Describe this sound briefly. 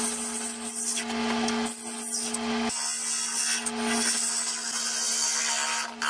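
Laguna 1836 wood lathe spinning a walnut-and-resin platter while a carbide finishing tool with a negative-rake insert scrapes the face.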